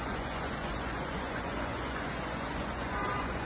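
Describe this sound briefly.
Muddy floodwater rushing through a city street in a torrent: a loud, steady rush that stays even throughout.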